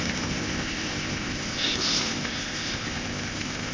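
Bus engine idling steadily while the bus stands still, heard from inside as a constant low rumble.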